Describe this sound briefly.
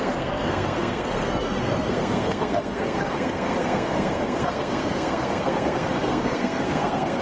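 Steady city street traffic din: engines and tyres of taxis, cars and buses passing close by, with faint voices in the mix.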